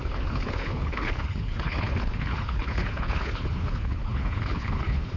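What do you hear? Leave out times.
Downhill mountain bike ridden fast over rough trail, heard from an action camera: heavy wind buffeting on the microphone over the hiss of tyres on dirt, with frequent knocks and rattles from the bike hitting bumps.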